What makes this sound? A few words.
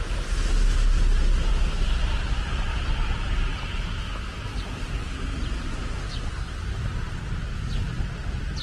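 outdoor ambience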